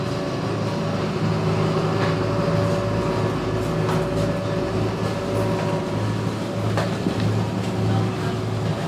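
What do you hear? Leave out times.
Diesel engines of a cacilheiro river ferry running steadily, heard as a low, even drone inside the passenger cabin.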